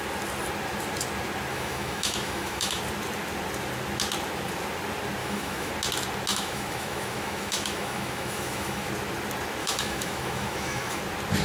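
Computer mouse button clicks: single sharp clicks spaced a second or two apart, with a pair close together about a second from the end, over a steady low hum.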